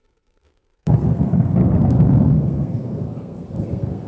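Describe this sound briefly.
Thunder.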